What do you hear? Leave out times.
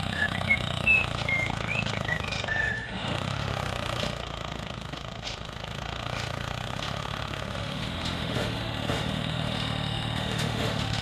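A tractor-type engine running steadily with a low, even hum.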